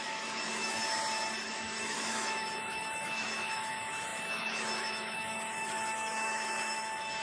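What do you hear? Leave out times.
SnapFresh cordless battery-powered leaf blower running at a steady high whine as it blows clippings off a concrete sidewalk. Its motor pitch dips briefly and recovers a few times.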